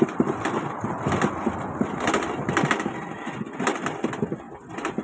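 A pushcart being rolled along a rough concrete street, its wheels and frame rattling and crunching in a steady run of irregular clicks and knocks that eases a little near the end.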